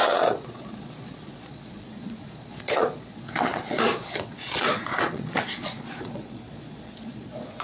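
Rustling and light tapping handling noise: a short rustle right at the start, then a run of sharp clicks, taps and scrapes a few seconds in.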